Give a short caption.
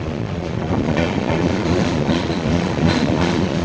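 Indian Railways passenger train running on the track.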